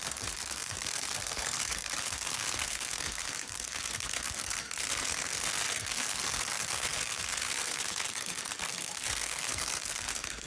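Ground fountain firework (a flower pot) burning steadily, with a loud, continuous hiss of spraying sparks full of fine crackling. It cuts off suddenly near the end.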